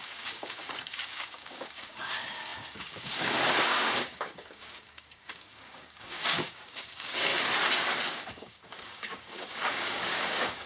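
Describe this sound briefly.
Large sacks being dragged, lifted and shifted on a platform.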